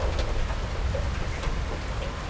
Irmingersgade (Blegdamsvej), København, Danmark - Sound of rain and thunder.
Sound of rain on the balcony and the sound of thunder and sound of traffic on wet asphalt in the background.
Recorded with zoom H6 and Rode ntg3. Øivind Weingaarde.
Københavns Kommune, Region Hovedstaden, Danmark, 12 July 2022